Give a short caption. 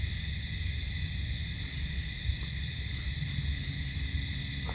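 Steady night chorus of crickets: a continuous high trilling drone over a low steady rumble.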